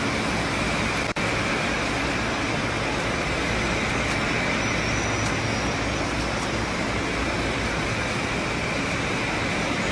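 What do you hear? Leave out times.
Steady, loud noise of factory machinery running: conveyor belts and packaging machines on a dairy production line.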